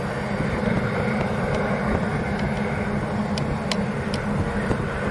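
The twin turboprop engines of a J-AIR Saab 340 airliner run at low power, making a steady drone.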